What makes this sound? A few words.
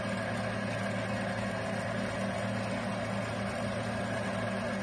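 lathe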